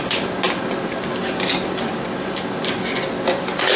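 Tarot cards being handled and shuffled in the hands: faint scattered card clicks and flicks, with a sharper pair of clicks near the end.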